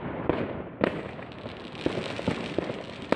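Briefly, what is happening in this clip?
Aerial fireworks going off in a continuous run of bangs and pops.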